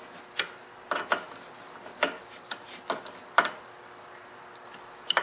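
A nut driver turning in the two bolts of the air-filter base on a Briggs & Stratton Quantum lawnmower engine: scattered light clicks and taps at irregular times, with a quick run of clicks near the end.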